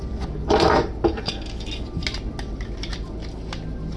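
Small hard-plastic clicks and taps from a snap-together plastic robot model being handled and set down on a tabletop, with one brief louder burst about half a second in.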